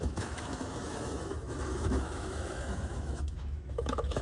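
Cardboard box being opened by hand: the lid and flaps scraping and rustling against the cardboard, with a few sharper knocks near the end.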